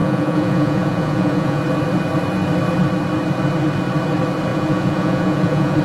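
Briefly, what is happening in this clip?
Trane commercial rooftop HVAC unit running in heating mode: a steady mechanical drone of its fans and firing gas burner.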